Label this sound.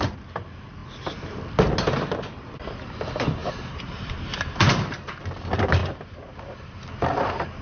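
light fixture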